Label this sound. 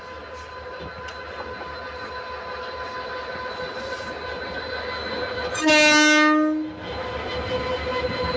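train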